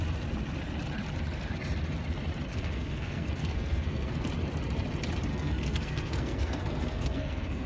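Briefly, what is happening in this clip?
Automatic car wash heard from inside the car: water spray and spinning cloth brushes working against the windows and body over a steady low rumble.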